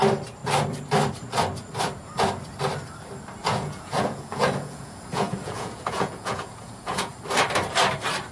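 Short noisy scuffing strokes repeating about twice a second, with one sharp, louder knock near the end.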